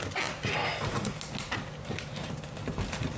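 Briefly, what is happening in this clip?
Split spruce root being pulled through stitching holes in birch bark and drawn tight: faint, irregular scraping and rustling swishes, with small taps and clicks as the bark and root are handled.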